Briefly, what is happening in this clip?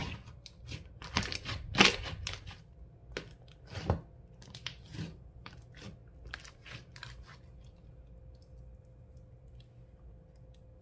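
Slime being mixed.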